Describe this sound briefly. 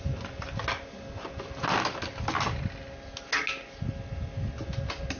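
Light metallic clicks and clatter of hand tools on a repair bench.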